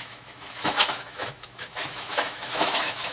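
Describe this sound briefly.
Packing paper rustling and crinkling as hands dig through a box, in several irregular bursts.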